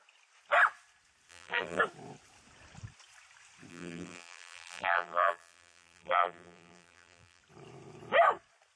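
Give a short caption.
Dog barks, short and sharp: about a dozen single barks at uneven intervals, some in quick pairs, with faint rustling between them.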